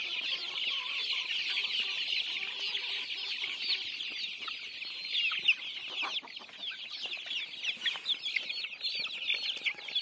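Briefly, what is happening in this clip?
Large flock of young desi chickens calling together as they feed: a dense, unbroken chorus of short high-pitched calls.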